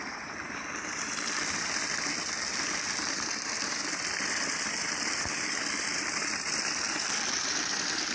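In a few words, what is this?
river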